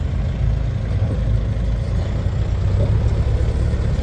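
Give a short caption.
2001 CAT 432D backhoe loader's diesel engine running steadily as the machine drives about.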